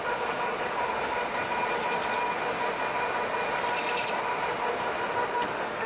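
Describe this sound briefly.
Metal lathe running at one constant speed, its chuck spinning while a steel washer's outer edge is chamfered.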